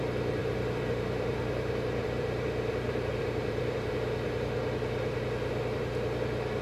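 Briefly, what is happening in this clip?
Single-engine light aircraft's piston engine running steadily with its propeller turning, a constant drone heard close up from a camera on the engine cowling.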